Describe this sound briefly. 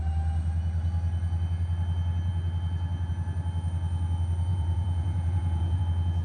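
Diesel road locomotive leading a freight train of tank cars at walking pace: a deep steady engine drone, with a steady high-pitched wheel squeal over it and a few sharp clanks along the way.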